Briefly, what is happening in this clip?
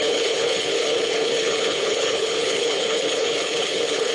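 Personal bullet-style blender's motor running steadily at full speed, the cup pressed down onto the base to keep it going. It is grinding raw beets, carrots and other vegetables into a smooth purée.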